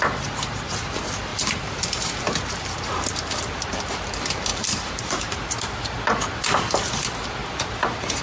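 Irregular sharp metal clicks and clinks from a filter wrench being fitted and turned on a spin-on fuel filter, snugging it a quarter to half turn.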